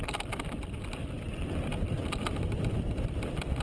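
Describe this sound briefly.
Mountain bike descending a dirt trail, heard from a camera riding on the bike.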